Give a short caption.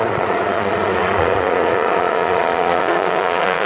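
Peugeot 205 T16 Group B rally car's turbocharged four-cylinder engine revving hard under full acceleration, its pitch climbing and dropping sharply at each gearshift. The sound fades away between shifts.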